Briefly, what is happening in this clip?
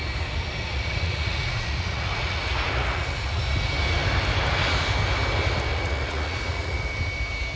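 Emirates Airbus A380's four jet engines at takeoff power.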